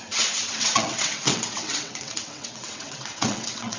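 Cans and bottles being set down and shifted on wooden shelves: a few separate knocks and clatters, the loudest about a second in and again near the end.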